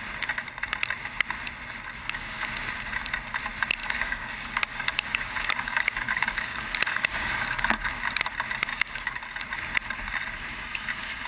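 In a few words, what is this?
wind and rain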